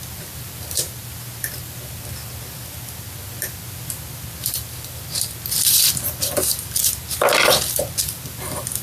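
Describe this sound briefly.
A craft knife blade cutting sticker paper in a few short, scratchy strokes.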